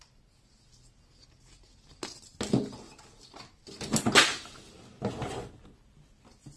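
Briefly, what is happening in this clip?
Handling noise.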